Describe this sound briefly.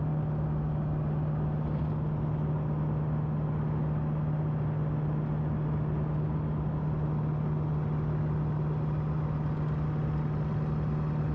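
Kubota mini excavator's diesel engine running steadily above idle as the machine tracks forward, one even hum that does not change in pitch.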